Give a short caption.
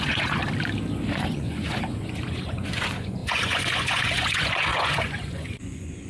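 Shallow pond water splashing and sloshing in irregular bursts as hands grope through it, feeling for fish.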